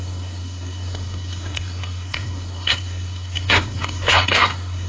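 Foil trading-card pack wrapper crinkling and rustling in the hands as a hockey card pack is opened: a few faint crackles, then louder crinkles about three, four and four and a half seconds in, over a steady low hum.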